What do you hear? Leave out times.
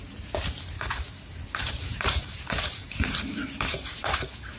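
Trading cards being flipped through one at a time in a gloved hand: a dozen or so faint, irregular clicks and flicks of card stock sliding off the stack.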